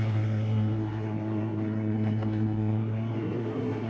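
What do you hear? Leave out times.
Wind gusting on the microphone over a low steady hum.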